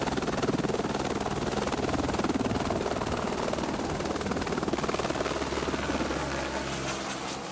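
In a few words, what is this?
helicopter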